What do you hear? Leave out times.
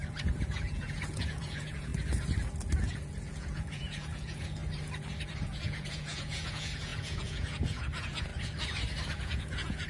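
Calls from a large flock of gulls and pigeons, with short sharp flutters and scuffles among the birds, over a steady low hum.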